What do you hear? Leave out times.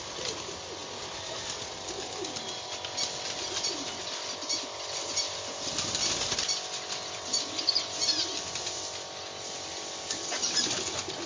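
Domestic pigeons cooing over and over, with now and then a flutter of wings as birds released from their cages flap about on the ground.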